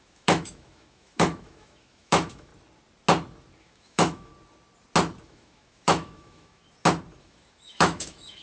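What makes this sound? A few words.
hammer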